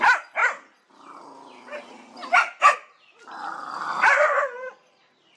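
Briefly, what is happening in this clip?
Dogs growling at each other with sharp barks.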